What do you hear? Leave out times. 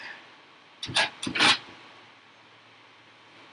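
Pencil drawing on paper: faint scratching and rubbing.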